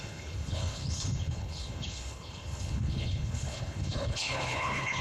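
An animal call with a wavering pitch starts about four seconds in and carries on, over low rustling and a few faint chirps.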